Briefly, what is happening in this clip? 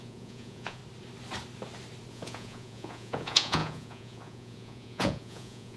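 A door being shut and handled.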